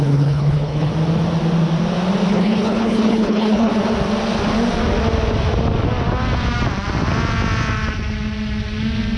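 Quadcopter drone's motors and propellers buzzing, a steady low hum whose pitch slides up and down as the drone manoeuvres, with several wavering higher tones about halfway through.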